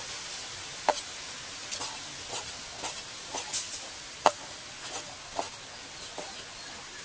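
Light handling noise on a wooden chopping board as a cleaver and fingers push snail meat onto minced pork: scattered soft ticks and brief scrapes, with two sharper knocks, one about a second in and one a little past four seconds.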